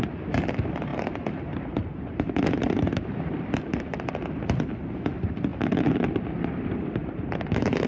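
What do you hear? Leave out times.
Aerial fireworks display: a continuous barrage of shells bursting.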